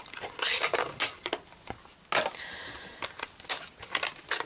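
Light clicks and taps of plastic stamp ink pad cases being handled and set down on a craft mat, with a brief scraping rustle about two seconds in.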